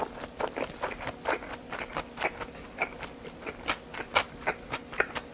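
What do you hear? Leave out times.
A person chewing and biting mouthfuls of rice and Korean side dishes, with many small wet mouth clicks and about three louder, longer bursts of eating noise as new mouthfuls go in.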